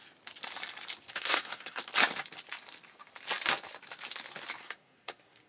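Foil trading-card pack wrapper crinkling as it is torn open and worked off the cards by hand, in uneven spurts for about five seconds, then a couple of faint clicks near the end.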